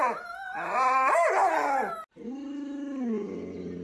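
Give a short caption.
Alaskan malamute howling and 'talking': long wavering calls.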